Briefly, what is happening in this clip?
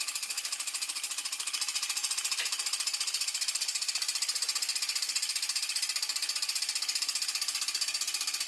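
Homemade single-cylinder model steam engine, built from copper plumbing parts, running fast on live steam: a rapid, even clatter with steam hiss.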